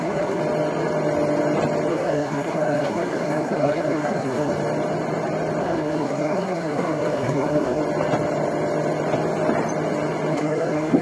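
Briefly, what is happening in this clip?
Diesel engines of a tractor and a JCB 3DX backhoe loader running with a steady drone.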